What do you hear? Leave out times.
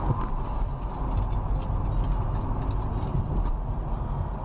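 Steady road and engine noise of a car driving on a highway, heard from inside the cabin through a dashcam, heavy in low rumble.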